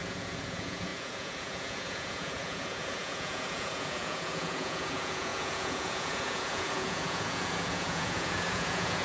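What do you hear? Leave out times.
Engine of a 100 HP rubber-tracked paddy tractor running steadily as it pulls a rotary tiller through flooded mud, growing steadily louder as the tractor comes closer.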